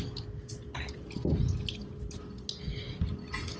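Scattered clicks and light knocks of parts and tools being handled during engine work, with one louder knock about a second in, over a faint steady hum.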